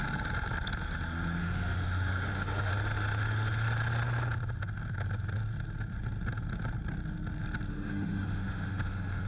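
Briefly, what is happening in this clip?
Dirt-track race car's engine running hard at racing speed, heard from inside the cockpit.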